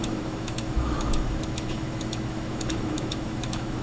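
Computer mouse button clicking repeatedly at an irregular pace, a few clicks a second, many heard as a quick double tick of press and release, as points of a line drawing are placed one by one. A faint steady hum lies underneath.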